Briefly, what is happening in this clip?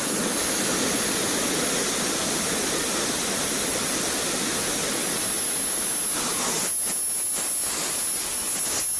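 Kerosene-fuelled home-built model turbojet with a 60 mm compressor wheel, running at around 50,000 rpm: a loud rushing exhaust noise with a steady, very high-pitched turbine whistle on top.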